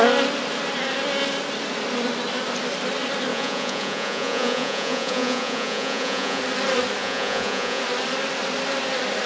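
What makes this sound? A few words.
honeybees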